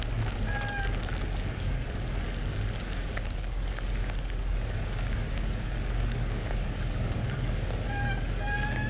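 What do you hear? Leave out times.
Steady rain noise over a car's engine and tyres on a wet road.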